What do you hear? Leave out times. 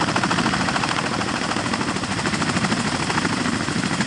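CH-46E Sea Knight tandem-rotor helicopters coming in to land: a steady, loud din of rotor and engine noise.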